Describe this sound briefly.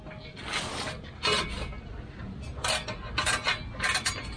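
Socket ratchet tightening a steel exhaust clamp nut, a short burst of clicks on each back-swing, about eight strokes at uneven intervals.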